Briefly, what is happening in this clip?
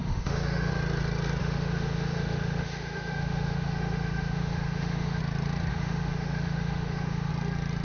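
Honda single-cylinder four-stroke engine on a Ryan Lawnaire walk-behind core aerator, running steadily while the machine is pushed across a lawn pulling soil plugs.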